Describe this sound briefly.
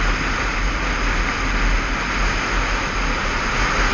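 Honda CBF500 motorcycle on the move, its engine running under a steady rush of wind on the microphone.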